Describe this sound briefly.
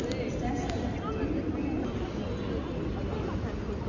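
Indistinct background chatter of people around, over a steady low hum.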